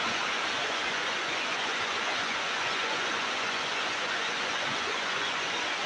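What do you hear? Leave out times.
Waterfall pouring: a steady, unbroken rush of falling water, bright and hissing, with no change in level.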